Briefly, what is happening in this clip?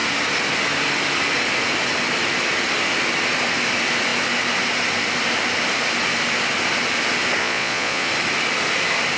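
Loud, steady din of bottling-plant machinery: an even, unbroken rushing noise, strongest in the upper-middle range, with no change in level.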